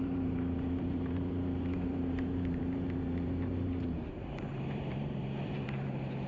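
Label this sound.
jet ski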